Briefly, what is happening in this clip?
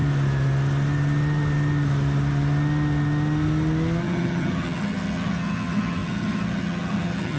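A 1979 Scorpion Whip TKX 440 snowmobile's Cuyuna two-stroke twin running steadily under way.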